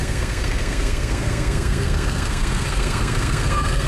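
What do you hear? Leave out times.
Road traffic passing.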